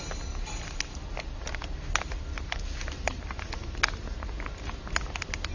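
Spray-dried honey powder being shaken from a clear plastic bag into a stainless steel pot: irregular small clicks and crackles of the bag and falling powder, over a low steady hum.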